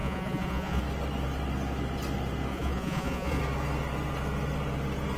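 Kubota tractor's diesel engine running steadily, heard from the operator's seat.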